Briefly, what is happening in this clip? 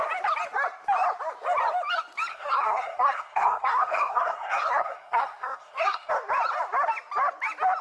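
Karelo-Finnish laikas barking rapidly and without pause up into a tree. This is the hunting laika's treeing bark at a marten holed up in the tree.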